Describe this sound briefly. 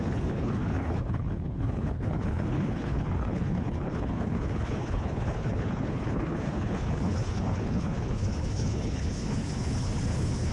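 Freefall wind rushing over a skydiving camera's microphone.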